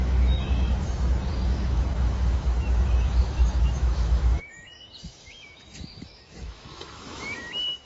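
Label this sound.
bird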